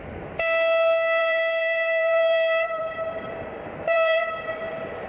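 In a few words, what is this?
train horn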